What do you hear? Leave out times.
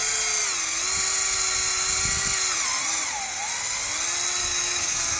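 Cordless drill with a 1/8-inch bit drilling a weep hole through the PVC discharge pipe of a sump pump.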